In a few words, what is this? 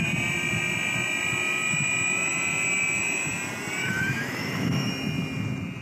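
RC plane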